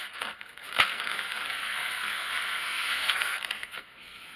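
A white inner case sliding out of a cardboard shipping box: a sharp knock about a second in, then a steady scraping rush of the case rubbing along the cardboard for a couple of seconds, and a click near the end.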